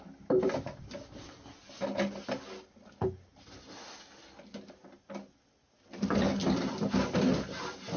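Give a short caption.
Wood rubbing and knocking from handwork, irregular and busy.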